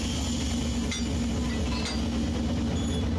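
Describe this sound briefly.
Railway engine running steadily with a deep hum, and a few sharp metal clinks as a locomotive coupling is worked by hand.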